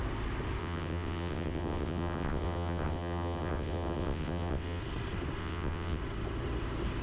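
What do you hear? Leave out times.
Honda Super Cub C125's single-cylinder engine and exhaust running as the motorcycle is ridden along the road.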